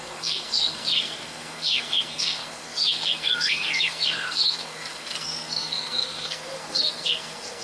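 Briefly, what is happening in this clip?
Small birds chirping rapidly and continuously, many short high chirps overlapping, with a faint steady low hum underneath.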